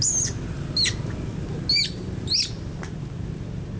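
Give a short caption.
Macaque screaming.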